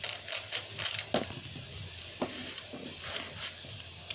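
Plastic Rubik's cube being turned by hand: a quick run of sharp clicking layer turns in the first second and a half, then only a few faint, scattered clicks and handling sounds.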